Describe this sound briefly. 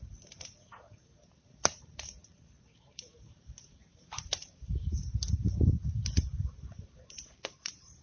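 Open wood fire of dry sticks and branches crackling, with many sharp, irregular pops and snaps as it blazes.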